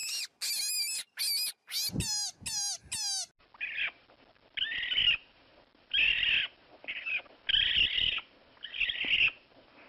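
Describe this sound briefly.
A run of different animal calls one after another: quick squeaky calls that bend in pitch.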